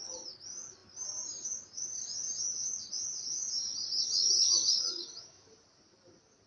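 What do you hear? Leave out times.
A flock of small birds chirping in a dense, rapid, high-pitched chorus, in two long bouts with a lull between them.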